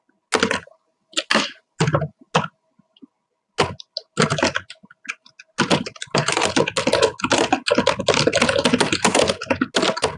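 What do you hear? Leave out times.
Typing on a computer keyboard: a few scattered keystrokes.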